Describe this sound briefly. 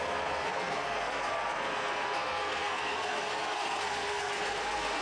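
Parade floats towed past by pickup trucks, their engines running with a steady low hum.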